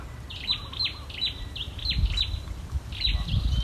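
Small birds chirping repeatedly: short, high calls that slide downward, about three a second, over a low rumble.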